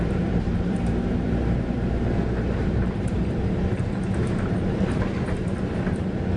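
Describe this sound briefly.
Scania K280UB bus heard from inside while underway: its 9.3-litre five-cylinder DC9 diesel runs steadily through the ZF Ecomat six-speed automatic, the engine note shifting in pitch as speed changes. Light rattles from the body come through now and then.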